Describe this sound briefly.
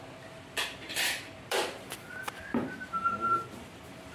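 A large stainless steel cooking pot lifted off a portable stove and set down on a tiled floor.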